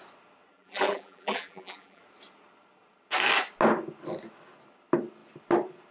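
Kitchen utensils clattering as a drawer is rummaged through, then metal measuring spoons clinking: a string of separate short clinks and rattles, the loudest about three and a half seconds in.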